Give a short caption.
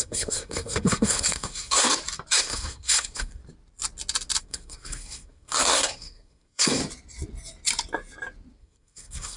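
Snap-off utility knife blade cutting through a polystyrene foam lid in many short scratchy strokes.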